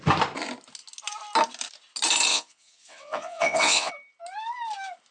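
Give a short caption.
Small items clinking and rustling as they are handled and packed into a bag.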